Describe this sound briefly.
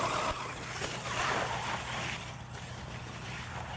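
Large radio-controlled monster truck driving across a dirt track and ploughing through a muddy puddle, throwing up a spray of water and mud.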